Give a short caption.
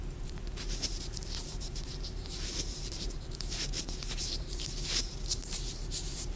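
Fingertips rubbing, scratching and tapping directly on a wired earphone's inline microphone: a steady stream of close, crackly scratches and small clicks, with a low steady hum underneath.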